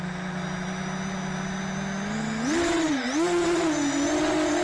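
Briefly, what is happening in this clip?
FPV racing quadcopter's brushless motors and propellers on a 3S LiPo battery: a steady whine at low throttle on the ground.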